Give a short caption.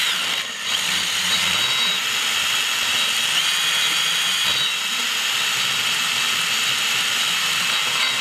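Carbide burr in a high-speed rotary tool milling the cast aluminium of a cylinder-head port: a steady high-pitched whine with a grinding edge.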